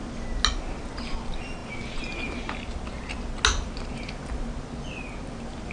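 A metal spoon clicking and scraping against a ceramic plate while scooping rice, with a few sharp clinks.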